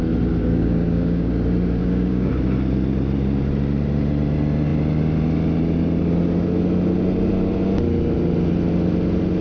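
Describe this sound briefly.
Motorcycle engine under way, heard from the bike itself, its pitch climbing and dropping back as it shifts gear.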